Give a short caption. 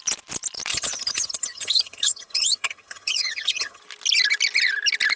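Homemade glow-in-the-dark slime being stretched and squeezed by hand.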